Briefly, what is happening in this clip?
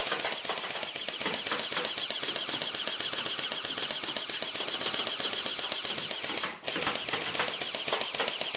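Electric gel blaster, a Magpul PDR fitted with a Gen8-style gearbox and fed from a drum magazine, firing full-auto in one long, rapid burst on a partly flat 7.4 V battery. Gel balls strike and knock over drink cans.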